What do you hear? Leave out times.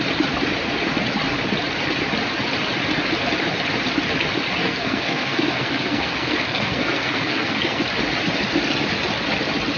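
Steady rushing noise of running water.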